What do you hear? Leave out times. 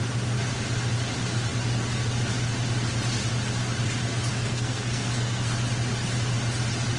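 Oxtail in tomato paste sizzling and crackling in a hot pan.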